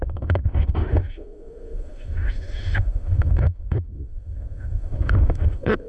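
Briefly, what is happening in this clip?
Muffled underwater noise through a camera housing.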